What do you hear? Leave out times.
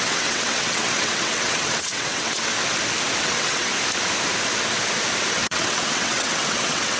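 Small forest waterfall and stream cascading over rocks: a steady rush of water. A few faint sharp clicks sound over it.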